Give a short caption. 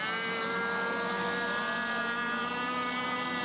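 Radio-controlled rigger racing boat with a Quickdraw 25 engine running flat out, a steady high-pitched engine note whose pitch wavers up and down again and again as the boat rounds the course.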